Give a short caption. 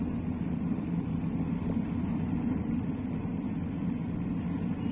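Iseki combine harvester running steadily as it cuts and threshes rice, its diesel engine and machinery making one continuous sound that slowly gets quieter as the machine moves away.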